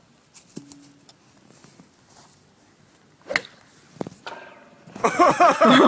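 A single sharp ping about three seconds in: a golf ball striking an overhead telegraph cable. A man then yells excitedly near the end.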